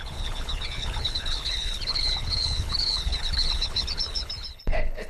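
Outdoor creekside ambience: birds chirping steadily in quick, high notes over a low rumble of wind or running water. The sound cuts off suddenly near the end.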